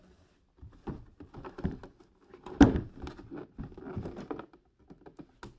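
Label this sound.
box opening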